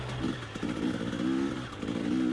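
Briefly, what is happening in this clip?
Dirt bike engine heard from on board, revving up and down as it is ridden.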